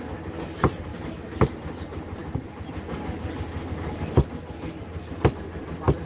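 Cleaver chopping beef on a wooden log chopping block: six sharp chops, three in quick succession, a pause of about two and a half seconds, then three more, over a steady low background noise.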